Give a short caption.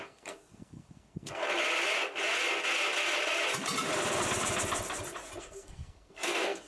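Electric starter cranking a Wisconsin THD two-cylinder air-cooled engine in two long bursts with a steady whine.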